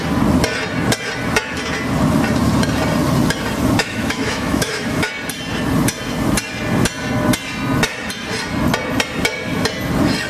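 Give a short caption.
Steel spatula striking and scraping a large flat iron tava griddle in a rapid, irregular clatter as rice and chopped vegetables are chopped and mixed for tava pulao. A steady hiss of frying runs underneath.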